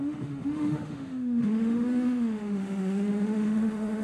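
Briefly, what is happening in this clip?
Rally car engine running hard at high revs as the car comes past.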